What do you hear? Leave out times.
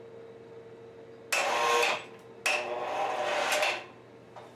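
Electric cable hoist motor running in two short bursts.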